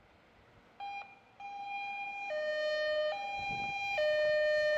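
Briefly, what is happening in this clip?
Dutch fire engine's two-tone siren: a short blast.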